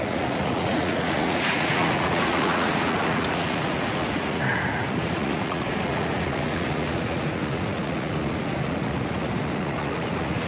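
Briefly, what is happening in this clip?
Sea surf breaking and washing over shoreline rocks in a steady rush.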